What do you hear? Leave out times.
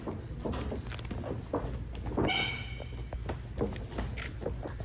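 Irregular thumps and scuffs of two grapplers' bare feet and bodies shifting on a padded vinyl mat, over a steady low hum of the hall.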